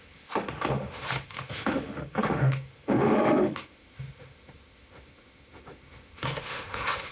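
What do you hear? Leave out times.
Paper and stationery being handled and rubbed close to the microphone, heard as faint rustling.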